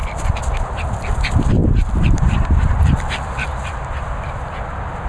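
A dog panting and huffing in short puffs, several a second, over a steady low rumble.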